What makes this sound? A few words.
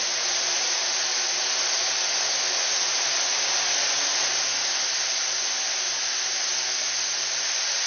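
quadcopter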